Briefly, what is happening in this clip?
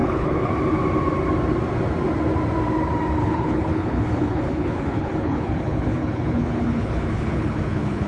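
MTR Island Line M-Train (subway car) running, heard from inside the car: continuous rumble and rail noise with a steady hum.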